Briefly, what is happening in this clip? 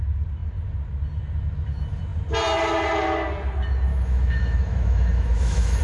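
Norfolk Southern diesel freight locomotives passing with a deep engine rumble. The horn sounds several notes at once.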